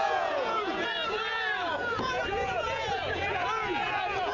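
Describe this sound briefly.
Crowd of spectators talking and shouting over one another around a wrestling ring.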